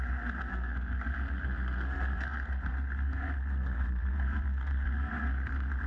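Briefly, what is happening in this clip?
Off-road race vehicle's engine running steadily at speed on a dirt course, heard from onboard as one continuous loud drone.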